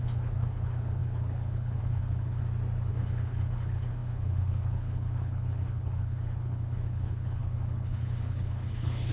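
Steady low hum under a faint, even background hiss, with no distinct events; a soft hiss rises briefly near the end.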